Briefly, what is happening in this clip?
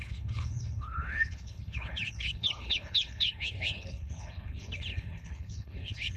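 Newly hatched ducklings peeping.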